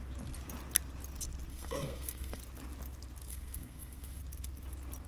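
Small clicks and rustles of hands unhooking a bass, the hook and lure rattling as the fish is handled, over a steady low rumble.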